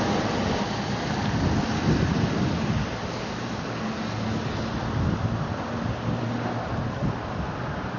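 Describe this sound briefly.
Steady outdoor rush of wind buffeting the microphone.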